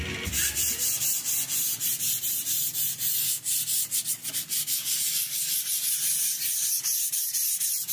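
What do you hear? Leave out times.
A harsh, hissing scraping or rubbing noise.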